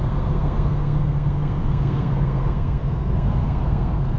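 Inside the cabin of a 1985 Chevrolet Monte Carlo SS cruising down the road: a steady V8 engine hum mixed with tyre and road noise. It runs evenly with no rattles or knocks, the car freshly aligned on new tyres.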